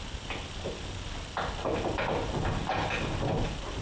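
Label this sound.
car suspension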